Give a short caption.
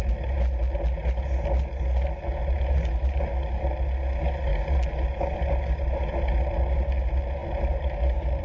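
Wind rushing over a bike-mounted camera's microphone, with fat-bike tyres rolling over packed snow on lake ice: a steady, loud low rumble that flutters constantly.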